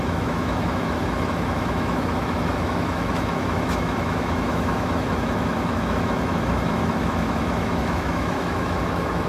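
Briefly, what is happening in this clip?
Steady drone of road vehicle engines idling.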